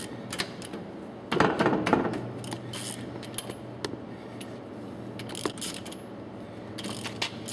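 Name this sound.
ratchet wrench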